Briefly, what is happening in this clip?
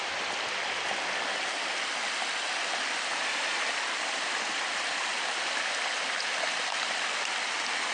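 A small woodland stream running over stones: a steady, even rush of water, with a few faint clicks.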